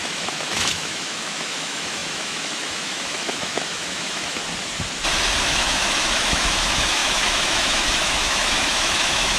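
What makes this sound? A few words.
stream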